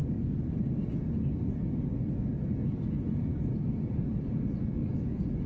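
Steady cabin noise of an Airbus A320 climbing after takeoff, heard from a window seat: a dense, even low rumble of engines and airflow with no breaks.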